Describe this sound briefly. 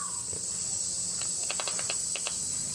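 Plastic chair shell being cut with snips and pried off a cast cement pot: scattered snips, clicks and cracks of plastic, with handling of the tools and pot. Under them runs a steady high-pitched outdoor background whine with birds.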